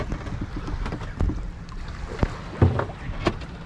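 Choppy water slapping against the hull of a small fishing boat lying at rest, over a low rumble, with irregular short knocks.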